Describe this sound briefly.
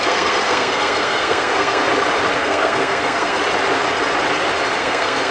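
Foden OG lorry's exposed diesel engine running steadily on the bare chassis.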